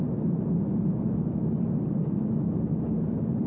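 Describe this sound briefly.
Steady, deep drone of a jet airliner in flight, heard inside the passenger cabin.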